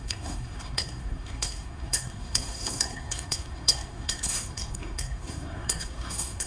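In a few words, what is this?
eating utensils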